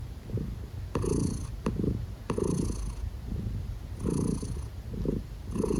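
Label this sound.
cat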